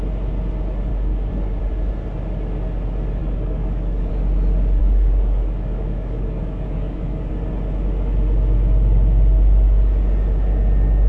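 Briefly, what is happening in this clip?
Scania P280 truck's biogas engine running under way, heard from inside the cab as a steady deep rumble mixed with road noise.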